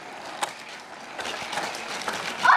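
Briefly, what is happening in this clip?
Young children's excited voices, high-pitched squeals and exclamations in two bursts.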